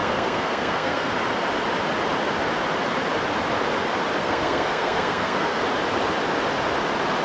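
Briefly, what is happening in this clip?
Steady rush of flowing river water, an even hiss that holds at one level throughout.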